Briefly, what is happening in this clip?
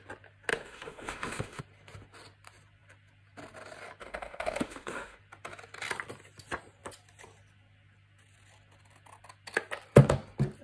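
Scissors cutting through printed card stock in several stretches of snipping with short pauses between, with the sheet rustling as it is turned.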